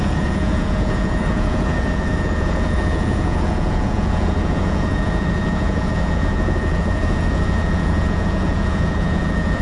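A helicopter's engine and rotor running steadily on the ground, heard from inside the cabin: a loud, even low rumble with a steady high whine over it.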